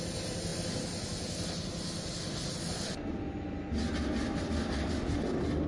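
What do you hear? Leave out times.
Gas welding torch flame hissing steadily on a steel diesel tank fitting.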